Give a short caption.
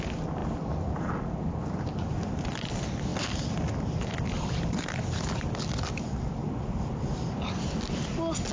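Outdoor ambience on lake ice.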